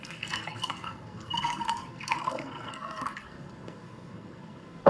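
Paintbrush swished around in a glass of water to rinse it: splashing and stirring in several bursts, with light clinks against the glass, over about three seconds. A single sharp knock near the end.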